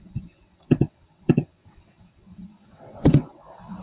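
Computer mouse clicking: four short, separate clicks, the loudest a double click near the end.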